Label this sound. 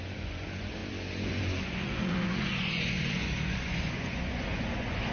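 vehicle engine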